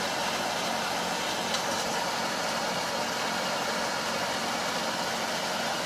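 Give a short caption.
Tractor engine running steadily under load while pulling a puddling harrow through a flooded rice paddy.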